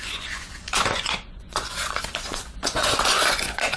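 Cardboard box inserts and paper being handled and pulled out of a webcam box: rustling and crinkling, with a few sharp cardboard clicks about a second in and again near the end.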